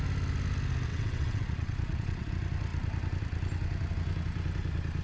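BMW F900R's parallel-twin engine running at low revs, a low, steady rumble, with street noise around it.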